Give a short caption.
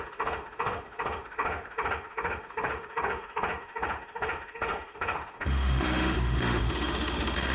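Diesel tractor engine sounds: the engine runs steadily.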